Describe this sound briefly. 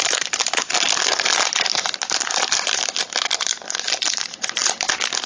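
Foil wrapper of a Pokémon trading card booster pack crinkling and crackling as it is opened and handled, a dense run of crackles with a few sharper snaps.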